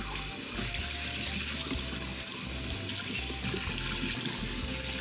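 Kitchen tap running steadily into a stainless steel sink, water splashing over a gutted crappie and the hands rubbing out its belly cavity.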